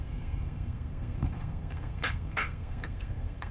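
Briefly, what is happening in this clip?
Scattered clicks and knocks of plastic DVD cases being handled.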